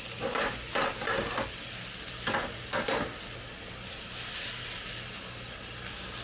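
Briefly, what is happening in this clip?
Stir-fried instant noodles with steak and vegetables sizzling steadily in a nonstick wok on a portable gas stove. Utensils knock and scrape against the pan as the food is moved.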